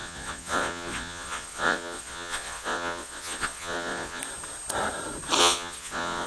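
A runner's rhythmic breathing, roughly one breath a second, with a few sharp clicks of footfalls or camera knocks.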